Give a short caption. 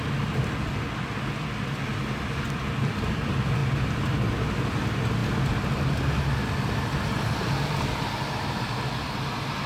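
Car engine and road noise heard inside the cabin of a moving car in traffic: a steady low rumble.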